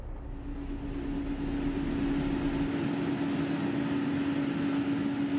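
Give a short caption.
Hazelnut harvest machinery running: a low rumble.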